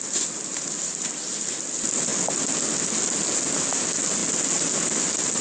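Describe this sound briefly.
Steady hiss of light rain.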